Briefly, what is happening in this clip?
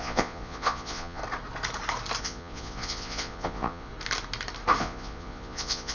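Crinkling plastic wrap and rustling cardboard as trading-card packaging is opened and handled, with scattered sharp clicks and taps.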